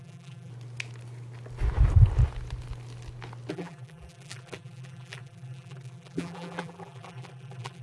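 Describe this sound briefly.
Reformed gym chalk (Cap and Easy Grip blocks) being crushed and squeezed by hand, crumbling and crunching in scattered handfuls.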